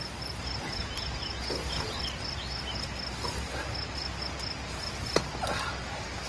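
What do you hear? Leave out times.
Insects chirping steadily in a regular, evenly spaced high pulse while a well pump's drop pipe is hauled by hand out of the well casing.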